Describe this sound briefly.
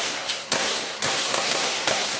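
Several rifles firing rapid, overlapping shots in a continuous volley as a squad shoots at targets.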